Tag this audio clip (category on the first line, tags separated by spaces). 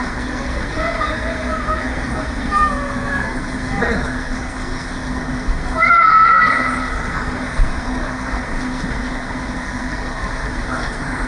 Soundscapes > Nature
field-recording weather-data